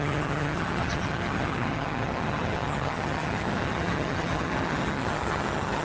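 Steady outdoor traffic rumble that cuts in abruptly after a moment of silence, with two faint high chirps.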